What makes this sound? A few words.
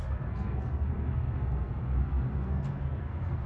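ambience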